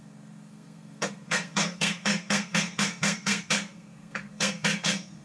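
Small claw hammer tapping a pin into a folding workbench's frame. It strikes a quick run of about eleven blows at about four a second, pauses briefly, then strikes a second short burst of four.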